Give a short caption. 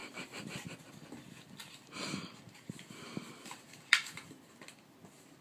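A cat rolling and clawing at a padded paper mailer on carpet.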